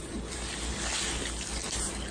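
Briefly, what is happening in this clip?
Close-up chewing and biting on a pork chop: many short wet mouth clicks and smacks.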